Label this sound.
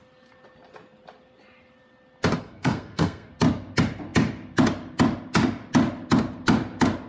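hammer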